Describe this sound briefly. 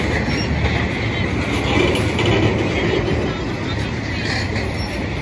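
Empty intermodal flatcars of a freight train rolling slowly past: a steady rumble of steel wheels on rail.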